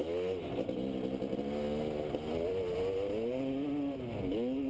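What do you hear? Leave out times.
Honda CR500's two-stroke single-cylinder engine, ridden hard: it revs up and pulls through the gears, the pitch climbing and dropping back with each shift over and over.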